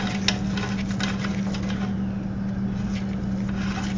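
A few faint clicks and taps of a metal band clamp being slid and positioned on a motorcycle exhaust pipe, over a steady low hum.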